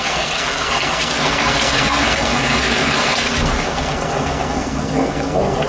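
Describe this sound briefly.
Flush of a wall-hung Twyford Sola rimless toilet with a concealed cistern.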